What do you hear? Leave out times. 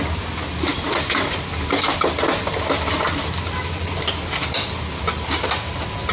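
Scattered, irregular clicks and taps of plastic parts being handled inside an opened Epson L210 inkjet printer, with a few sharper knocks, over a low steady hum.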